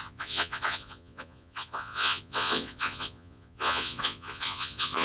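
Close-up eating sounds of biting and chewing tender braised pork knuckle meat: a string of short, wet smacks and clicks, with one louder, longer bite about five seconds in.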